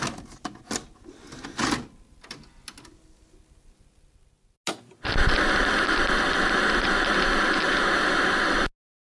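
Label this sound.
static noise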